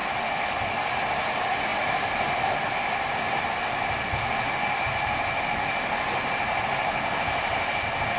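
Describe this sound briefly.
PKP TLK passenger train running along the track: a steady rolling noise with a constant high whine held throughout.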